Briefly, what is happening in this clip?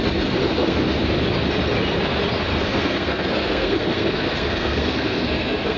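Coal hopper cars of a freight train rolling past, their steel wheels clicking over the rail joints in a steady run of clickety-clack over a continuous rolling noise.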